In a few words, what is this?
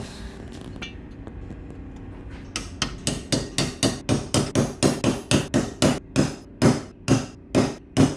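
hammer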